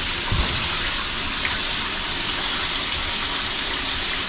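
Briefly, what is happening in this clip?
Battered cobia nuggets deep-frying in hot oil: a steady, even sizzle.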